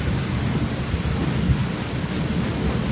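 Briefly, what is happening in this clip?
Thunderstorm: rain falls steadily throughout, with thunder rumbling low.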